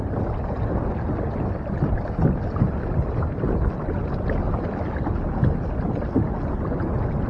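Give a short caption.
Choppy lake water lapping and sloshing against the hull of a small Pelican Bass Raider 10e fishing boat under way, with wind noise on the microphone. The sound is a steady, even wash with small irregular splashes.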